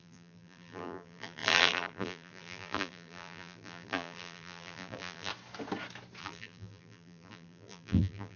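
Tableside eating sounds: chopsticks clicking and scraping against plates and bowls while seafood is picked apart, with scattered light clicks, a short rustle just before 2 s and a dull thump near the end, over a faint steady low hum.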